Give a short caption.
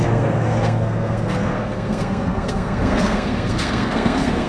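Airplane flying low overhead, a steady jet rumble that slowly fades as it climbs away.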